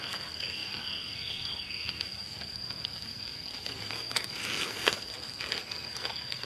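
Scissors cutting along the crease of a thin black plastic 55-gallon bin liner: soft crinkling of the plastic with a couple of sharper snips about two-thirds of the way through. A steady high-pitched insect drone sounds behind it.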